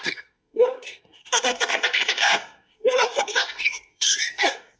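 A seven-month-old baby laughing in repeated short bursts, with one longer run of quick laughs about one and a half seconds in.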